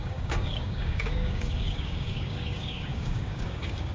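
Outdoor ambience with a steady low rumble and faint bird chirps, broken by a few light clicks and knocks from hands working on the engine's plastic intake manifold and carburetor.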